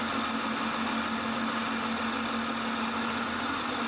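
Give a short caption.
Metal-turning lathe running, the chuck spinning with a steady hum and gear whine.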